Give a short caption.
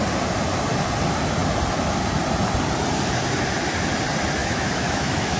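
Waterfall cascading over stepped rock ledges.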